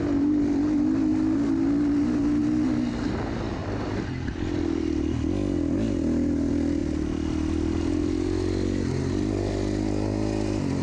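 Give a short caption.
KTM 350 SX-F single-cylinder four-stroke motocross engine, heard close up from the bike, revving up and falling back over and over as it is ridden around a dirt track.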